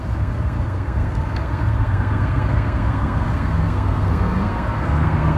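A steady low mechanical rumble with a light noisy hiss above it, growing a little louder about one and a half seconds in.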